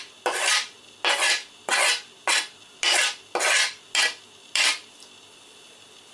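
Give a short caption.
Knife blade scraping chopped parsley off a wooden cutting board into a glass bowl.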